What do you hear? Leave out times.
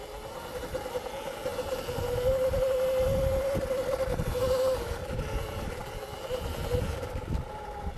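Electric dirt bike riding, its motor whine wavering up and down in pitch with the throttle, over low rumble and knocks from the ride.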